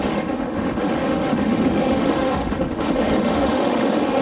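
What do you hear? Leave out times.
A motor launch's engine running steadily, a constant drone with an even stack of tones and no change in speed.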